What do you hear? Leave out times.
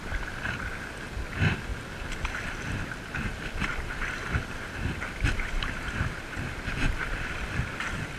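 Stand-up paddleboard on the sea, heard from a chest-mounted camera: a steady hiss of water and air, with irregular small splashes and knocks from paddling and the board moving on the water.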